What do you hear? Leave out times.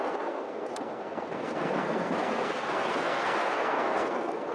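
Strong mountain wind buffeting the camera microphone, a steady rough rushing that swells and eases in gusts.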